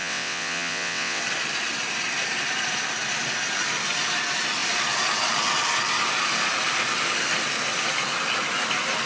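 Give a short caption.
Model railway locomotive and wagons running on sectional track: a steady rattle and hum of motor and wheels.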